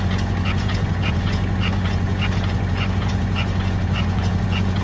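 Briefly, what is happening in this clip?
Tractor engine running steadily as it drives a PTO post-hole auger boring into clay soil.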